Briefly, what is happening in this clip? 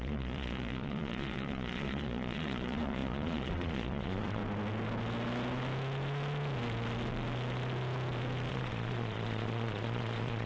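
1985 Suzuki GS 700 ES motorcycle's air-cooled inline-four engine running at a steady cruise, heard from on board over wind and road noise.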